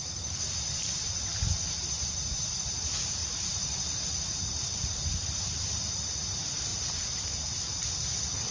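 Insects droning steadily in the surrounding vegetation, a continuous high-pitched buzz, over a low rumble.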